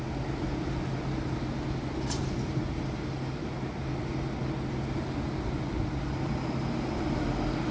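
Volvo B380R coach's rear-mounted 13-litre six-cylinder diesel engine running steadily as the bus pulls away at low speed, with tyre noise on wet pavement.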